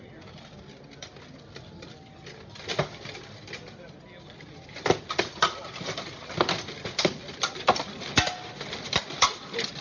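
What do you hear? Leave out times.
Weapons striking steel plate armour and a shield in armoured combat.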